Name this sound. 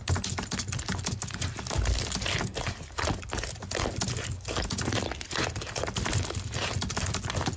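slime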